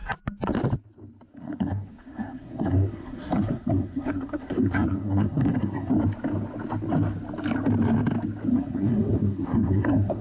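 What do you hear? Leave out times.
Choppy water slapping and knocking against a small boat's hull, a dense run of irregular splashes and knocks over a steady low rumble.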